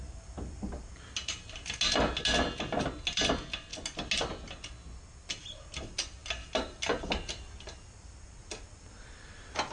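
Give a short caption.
Irregular metal clicks, clinks and rattles as steel parts and grille mesh are handled and set in place on a hydraulic shop press.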